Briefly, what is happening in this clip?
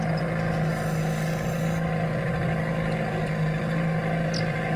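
Yamaha 30 hp outboard motor running steadily at constant speed, an even low-pitched hum that does not change in pitch or loudness.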